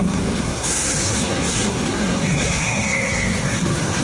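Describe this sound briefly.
Blanc-Misseron 020+020 Mallet steam tank locomotive creeping over metre-gauge trackwork, with a steady steam hiss and a few sharp clicks of the wheels on the rails.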